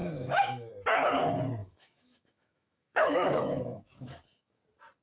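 Huskies vocalizing: three drawn-out calls, each under a second long, with the pitch sliding up and down. The third call comes after a pause of about a second.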